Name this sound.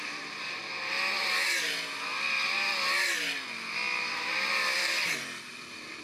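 race car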